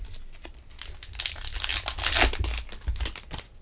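Bowman baseball card pack wrapper crinkling and tearing as it is ripped open by hand: a rustle that builds about a second in, is loudest around two and a half seconds in and stops shortly before the end.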